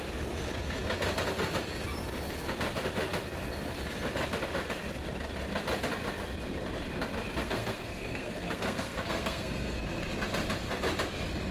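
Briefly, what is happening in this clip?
Freight train's covered hopper cars rolling past at speed.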